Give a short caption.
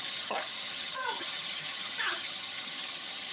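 Squid and soy sauce sizzling in a stainless steel pan on a gas burner, a steady hiss.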